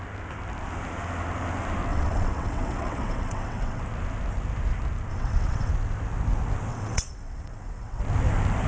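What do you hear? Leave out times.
Wind rumbling on the microphone.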